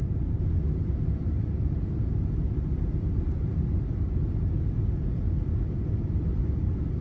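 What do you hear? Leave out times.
Boeing 787-8 Dreamliner on its takeoff roll at full thrust, heard from inside the cabin.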